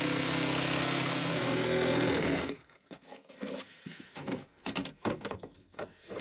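Cordless power saw cutting through a plywood floor panel, running steadily and stopping abruptly about two and a half seconds in. Then loose cut plywood pieces are worked free by hand, with scattered knocks and wooden clatter.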